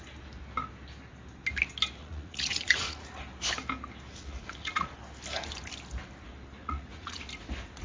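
A large spoon scooping gravy from a slow cooker and stirring it into a bowl of wet shredded chicken mix: dripping and squishing, with scattered light knocks of the spoon against the pots.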